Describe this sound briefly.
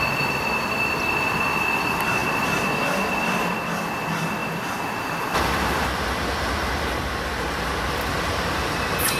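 Freight train wheels squealing as a train of tank cars rolls past.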